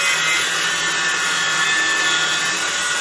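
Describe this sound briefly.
Handheld angle grinder running steadily under load, its disc grinding the edge of a steel angle bar: a continuous gritty hiss over a faint steady whine.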